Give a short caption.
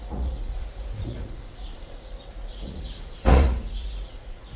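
Small birds chirping in short, scattered calls in the background.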